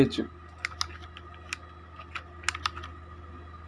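Clicks from a computer keyboard and mouse: about ten light, separate clicks at an uneven pace, over a faint steady hum.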